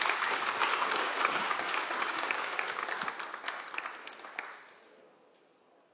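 Applause from an audience and panel, many hands clapping together, dying away about five seconds in.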